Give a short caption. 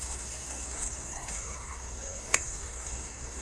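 Steady high drone of insects, likely crickets or cicadas.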